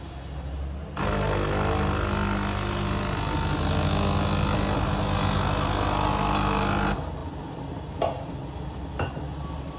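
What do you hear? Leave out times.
Breville Barista Express steam wand purging.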